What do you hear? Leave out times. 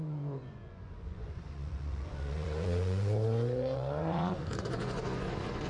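Cars, Volkswagen Golfs among them, accelerating hard one after another, each engine revving up and cutting off sharply at the top.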